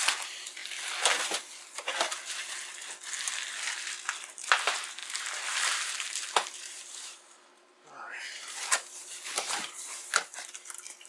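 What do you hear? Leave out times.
Bubble wrap and cardboard packing rustling and crinkling in irregular bursts as a bubble-wrapped computer is handled and unwrapped.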